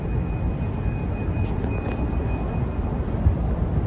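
Steady low background rumble of an airport terminal hall, with a faint high-pitched steady whine that stops about three seconds in.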